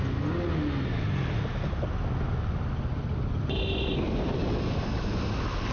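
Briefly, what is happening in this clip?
Motorcycle engine running at riding speed under steady wind and road noise.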